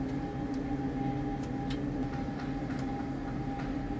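Steady mechanical hum holding two even tones over a low rumble, with scattered faint clicks.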